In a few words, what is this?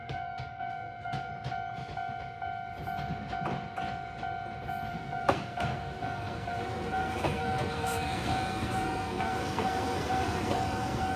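crossing bell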